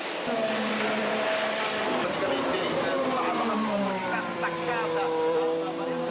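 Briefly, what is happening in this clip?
Formula 1 cars' turbocharged V6 hybrid engines passing close by several times, their engine notes dropping in steps as the cars brake and downshift, with short rises as they accelerate away.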